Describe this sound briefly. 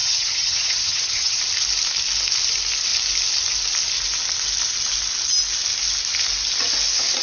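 Chopped vegetables and ground spices sizzling in hot oil in a nonstick wok as a tempering for sambar, a steady hiss.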